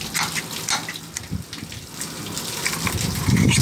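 Sharp metallic clicks and light scraping as a pump's mechanical seal spring and seal parts are handled and seated on the shaft, over a steady background hiss.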